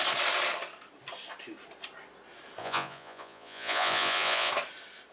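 A 2-horsepower Briggs & Stratton single-cylinder engine is being pull-started on full choke. There are three pulls of the starter, each about a second of rushing, cranking noise, with quieter gaps between in which the engine has not yet caught.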